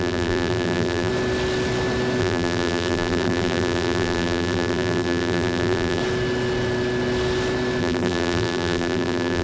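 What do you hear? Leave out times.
Skywalker X-8 flying wing's pusher motor and propeller running at steady throttle in flight, recorded by the onboard camera: a steady hum with a high whine that holds its pitch, over wind rush.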